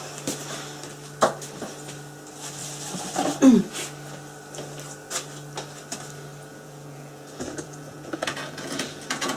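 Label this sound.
kitchen utensils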